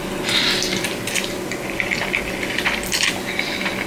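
A person chewing a mouthful of noodles, faint, with a few small wet clicks and smacks.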